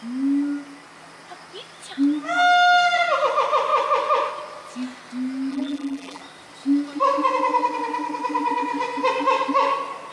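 Several drawn-out, pitched vocal calls, some high and wavering, in a few separate stretches of a second or more.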